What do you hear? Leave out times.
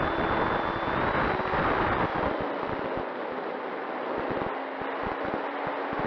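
Wind rushing over the onboard microphone of a flying RC F4U Corsair.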